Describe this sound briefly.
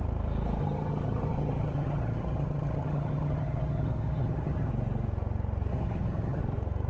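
Honda CB350RS's single-cylinder engine and exhaust heard from the rider's seat while riding.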